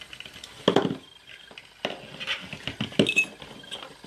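Small metal parts being handled as the anodized aluminium knob comes off the toggle switch and the parts are set down: a sharp knock about a second in, then a run of light clicks and knocks.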